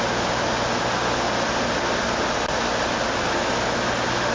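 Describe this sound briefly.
Steady rushing air with a constant low hum from a fan blowing air through a duct.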